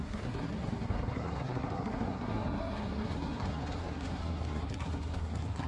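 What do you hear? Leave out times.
V-twin motorcycle engines running steadily as the bikes ride slowly down a street.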